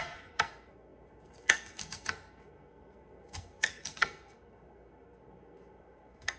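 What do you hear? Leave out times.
Chef's knife dicing carrot chips on a stone cutting board: quick runs of sharp clicks as the blade strikes the stone, with short pauses between the runs.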